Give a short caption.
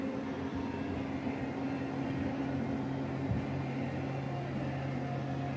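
Steady machine hum at an even pitch, with a few light knocks.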